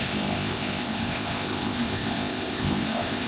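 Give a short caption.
Techno HDS CNC router with an HSD spindle cutting a white plastic sheet, dust extraction running through the hose at the cutter.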